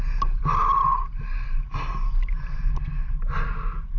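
A person breathing hard, in and out about once a second, over a low steady rumble.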